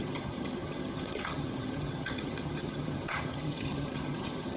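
Fingers prying a Nexus 5's battery out of the plastic phone frame against its adhesive, giving a few small sharp clicks and ticks, the loudest a little over three seconds in.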